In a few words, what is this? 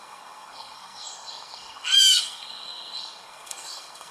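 blue jay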